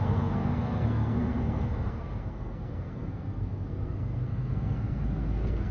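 City bus engine running as the bus passes on the street, a steady low rumble with a faint whine rising in pitch over the last few seconds. It gets louder near the end.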